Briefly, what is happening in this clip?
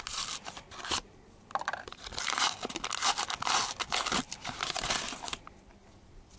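Wrapper of a mini ice cream cone being torn and peeled off by hand, in several bursts of crinkling and tearing.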